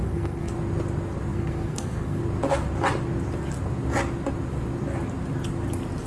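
Eating with the hands: chewing and small wet squishes of rice and fish, with a few short clicks around three and four seconds in, over a faint steady hum.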